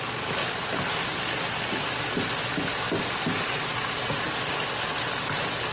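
Squash and onions cooking down in bacon grease in a cast-iron pot: a steady sizzle with scattered pops and crackles.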